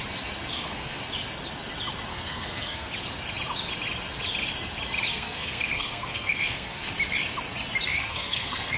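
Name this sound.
bird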